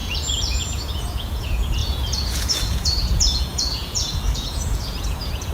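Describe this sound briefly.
Small songbirds singing: many quick, high chirping notes repeated in runs, over a steady low rumble.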